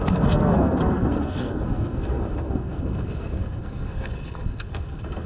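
Thunder rolling from a thunderstorm, loudest about half a second in and slowly fading away, over steady rain and wind hiss. A few sharp knocks near the start as the camera is handled.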